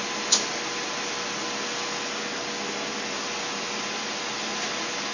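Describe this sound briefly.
Blue masking tape being handled and laid across a plastic headlight lens.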